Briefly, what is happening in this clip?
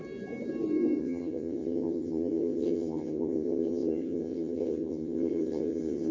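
A flock of fancy domestic pigeons cooing, many birds overlapping into a steady, continuous low murmur of coos.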